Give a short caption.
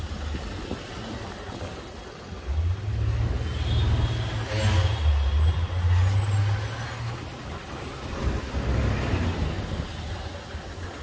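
Road traffic heard from a moving two-wheeler.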